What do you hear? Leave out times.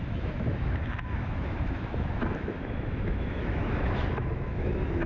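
Whitewater rushing and splashing hard around a kayak running a steep creek rapid, loud and continuous.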